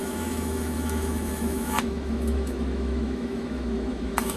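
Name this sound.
welding arc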